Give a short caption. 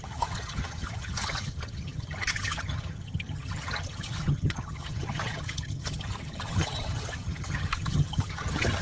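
Wind rumbling on the microphone, with irregular sloshing of feet wading through shallow muddy water and brushing through rice grass.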